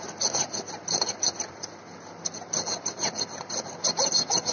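Steel kitchen knife blade scraped back and forth over the unglazed rim of an upturned ceramic plate, a run of quick rasping strokes with a brief lull about two seconds in. The blade is being ground to sharpen its dull edge.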